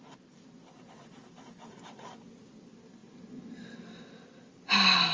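Steel extra-fine nib of a Lamy fountain pen scratching over paper in quick scribbling strokes, worked to get a slow-starting pen to bring its ink through; the scratching stops after about two seconds. Near the end, a short loud sound of the voice, falling in pitch.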